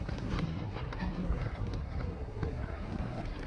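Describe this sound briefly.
Mountain bike descending a downhill trail: wind buffeting the microphone over a steady rumble of tyres on the dirt, with frequent sharp rattles and knocks from the bike over rough ground.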